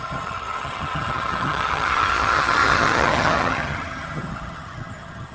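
A car driving close past: tyre and engine noise swells to a peak about two and a half seconds in, then fades, over the low rumble of road traffic.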